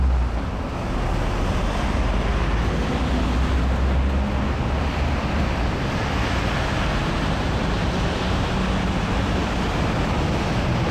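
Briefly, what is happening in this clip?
Steady hiss of rain and traffic on a wet street.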